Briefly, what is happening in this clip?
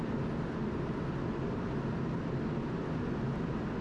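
Ship's engine machinery running, a loud, steady drone with a faint steady whine above it.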